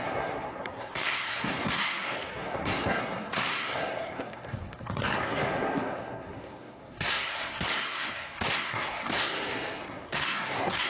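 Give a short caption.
GSG-5 .22 LR semi-automatic rifle firing.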